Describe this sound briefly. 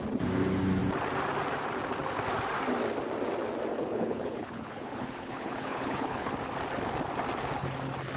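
Jet ski engine running under way, its pitch shifting as the throttle changes, over water rushing past the hull and wind buffeting the microphone.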